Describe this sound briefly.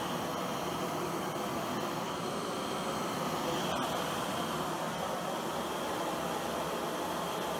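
High-velocity propane forge burner running flat out: a loud, steady jet-like rush of burning gas, with a faint high whistle running through it.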